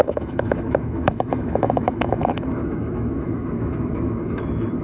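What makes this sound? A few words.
clicks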